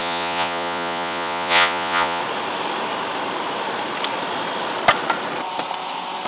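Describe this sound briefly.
A hand hoe chopping and scraping into stony soil.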